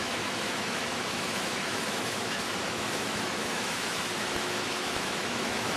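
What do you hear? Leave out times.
Hurricane wind and heavy rain making a loud, steady rushing noise, with no let-up.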